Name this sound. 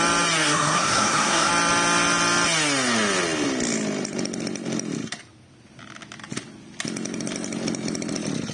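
brush cutter engine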